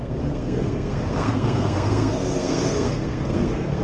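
Enduro motorcycle engines revving hard under load as riders climb a steep dirt slope, growing louder about one and a half seconds in.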